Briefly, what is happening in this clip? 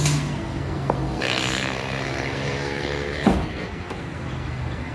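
A road vehicle running.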